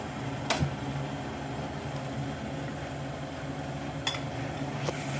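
A steel spoon taps sharply against the turmeric jar and the aluminium pot as turmeric powder is spooned in. The loudest tap is about half a second in and a lighter one comes near the end, over a steady low hum.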